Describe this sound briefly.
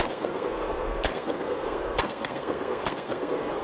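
Semi-automatic AR-15 rifle firing a long series of shots from a Magpul D-60 60-round drum magazine.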